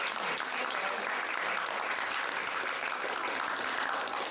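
Theatre audience applauding, a dense run of clapping with voices calling out among it.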